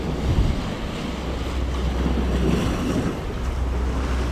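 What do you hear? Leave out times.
Sea waves washing against rocks, with wind buffeting the microphone in a low, uneven rumble.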